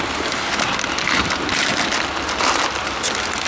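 Shopping bags rustling and crinkling as they are handled close by, a string of irregular crackles with a few louder crinkles.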